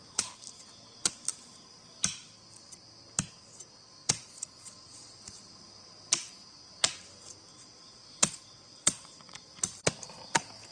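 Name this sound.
chopping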